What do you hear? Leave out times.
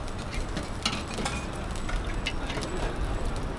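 Millet pancakes sizzling in oil on a flat griddle, with scattered clicks and scrapes of a metal spatula and press on the griddle surface.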